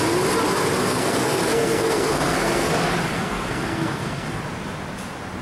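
Go-karts running on an indoor kart track, a loud engine noise that holds for about three and a half seconds and then fades away.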